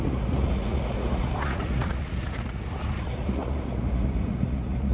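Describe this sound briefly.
Steady low rumble of wind buffeting the camera microphone in paraglider flight, from the airflow of flying at about 35 km/h airspeed.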